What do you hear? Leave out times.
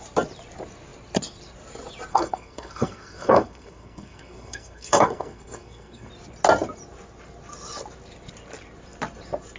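Fired clay bricks being pulled out of a brick wall and dropped onto a pile: single sharp clacks of brick on brick.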